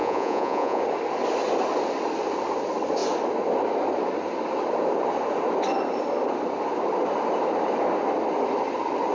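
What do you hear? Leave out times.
Train running along the track.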